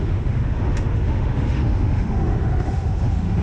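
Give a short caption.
Racing kart engine recorded onboard, its note rising as it accelerates and falling as it slows for corners, several times over, above heavy wind and chassis rumble.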